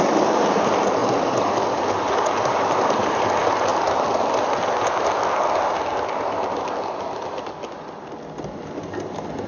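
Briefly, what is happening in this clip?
Model trains running on a model railway layout: electric motor hum and wheels rattling over the track, with a fast run of fine clicks.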